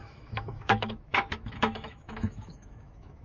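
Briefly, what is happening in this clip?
Clicks and light knocks from a plastic bucket of compost being handled.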